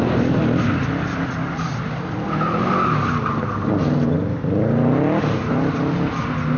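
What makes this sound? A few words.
car engine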